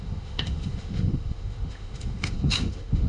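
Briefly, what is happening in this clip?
Irregular metallic clinks, clicks and knocks of hand tools and metal parts being handled, over a low rumbling handling noise.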